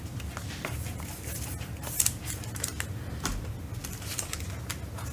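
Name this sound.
trading cards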